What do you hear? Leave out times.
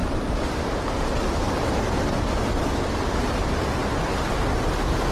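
Ocean surf breaking and washing over a rocky shoreline: a continuous rushing wash of waves that swells and eases.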